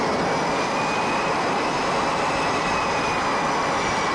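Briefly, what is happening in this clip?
F/A-18 Super Hornet jet engines (twin turbofans) running at low power, a steady loud rush with a high turbine whine. The whine sinks slowly in pitch, holds.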